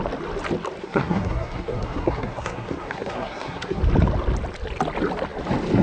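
Double-bladed kayak paddle dipping and pulling through the water, with splashing and drips as the blades come out, and water slapping along the inflatable kayak's hull.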